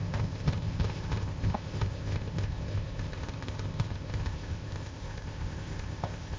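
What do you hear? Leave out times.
Nissan Sentra's four-cylinder engine idling, heard from inside the cabin as a steady low hum, its idle speed sagging too low between about 600 and 800 rpm. The mechanic is almost sure the unstable idle comes from the engine itself, the camshaft timing shifting and losing position, typical of a stretched timing chain.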